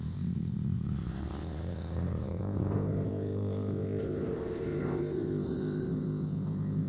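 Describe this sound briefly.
Pit bike engine heard from on board, its revs rising and falling over and over as the rider accelerates and backs off around the track.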